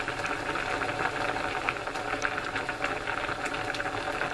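Pot of sweet potatoes, carrots and parsnip boiling on the stove: steady bubbling with a low hum and small ticks.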